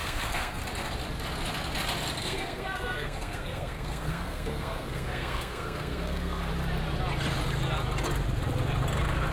華美黃昏市場, Taichung City - Evening market
walking in the Evening market, Traffic sound